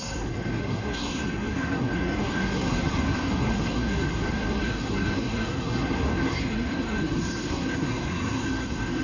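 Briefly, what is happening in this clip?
Freight train of autorack cars rolling past, with a steady wheel rumble and a constant high whine.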